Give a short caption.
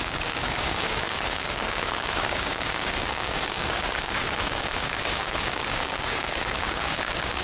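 Steady rain pattering on standing floodwater, with a dense scatter of small drop ticks.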